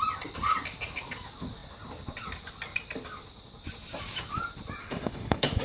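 Five-week-old puppies yipping and squeaking in short, high calls while they play, several in quick succession at the start and another near the end. A brief rustling burst comes about three and a half seconds in, and a few sharp knocks come near the end.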